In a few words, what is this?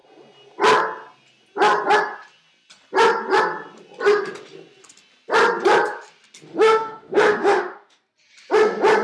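dog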